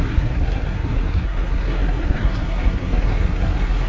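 Small gasoline generator running at a steady speed, an even low engine hum.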